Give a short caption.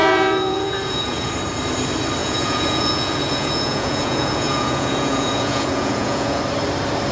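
Freight train diesel locomotives and loaded grain cars rolling past close by with a steady low rumble.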